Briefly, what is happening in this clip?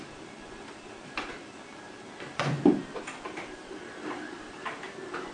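Scattered light taps and clicks from a cat moving around a cardboard box on a wooden floor, over a faint steady hiss.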